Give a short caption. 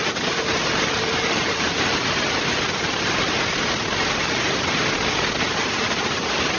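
Twin Swiwin 140 model turbine engines running together, a loud rushing jet noise with a high whine. The whine dips.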